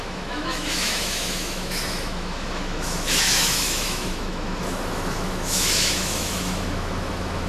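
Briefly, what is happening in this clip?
Express coach buses' diesel engines idling at a terminal platform: a steady low drone.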